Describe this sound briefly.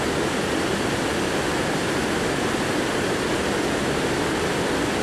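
Mountain torrent rushing over boulders: a steady, loud wash of white water that does not change.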